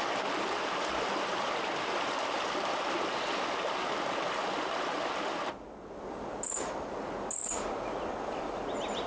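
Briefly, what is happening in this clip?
Small songbirds giving scattered short, high chirps over a steady rushing outdoor background.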